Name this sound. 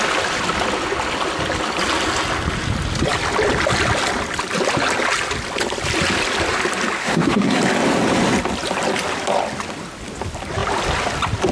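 kayak paddle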